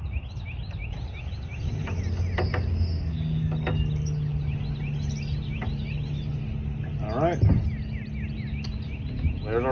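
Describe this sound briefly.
Scattered clicks and knocks of a butter knife prying a Lippert screwless window frame loose in a camper door, over a steady low outdoor rumble.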